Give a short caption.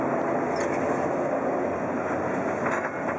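Vintage electric tram heard from inside its wooden cab while running on street rails.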